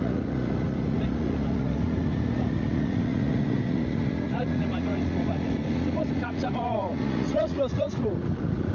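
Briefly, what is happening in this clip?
A motor vehicle engine running with its pitch slowly rising and falling as it changes speed, over indistinct voices.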